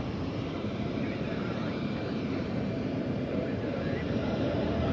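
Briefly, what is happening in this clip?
Jet engines of Air Force One, a Boeing 707-based VC-137C, idling on the tarmac: a steady rumble with a faint high whine over it.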